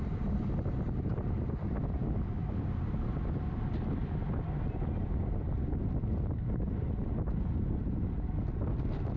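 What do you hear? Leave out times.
Steady rush of wind buffeting the microphone of a camera riding on a bicycle at racing speed.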